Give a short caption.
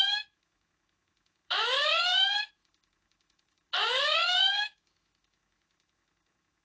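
ThinkGeek Star Trek Enterprise intercom door chime playing the original-series red alert klaxon through its small speaker, set off by its motion sensor.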